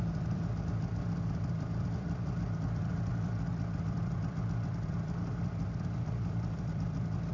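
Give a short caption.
Snowmobile engine idling steadily.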